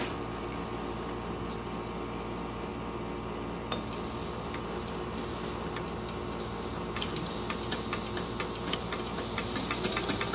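Sailrite Fabricator industrial sewing machine stitching heavy canvas, its needle clicking in rapid runs that come thickest in the last few seconds. Under it is the steady hum of a very loud air conditioner.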